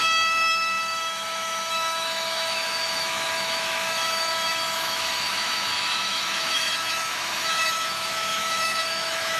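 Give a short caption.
Table-mounted router running at speed, its straight bit cutting along the edge of a timber board as it is fed past the fence: a steady whine over the hiss of the cut.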